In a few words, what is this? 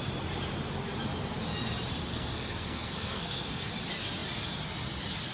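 ambient noise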